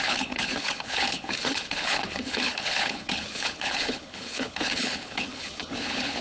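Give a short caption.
Sewer inspection camera being pushed along a drain pipe on its push cable.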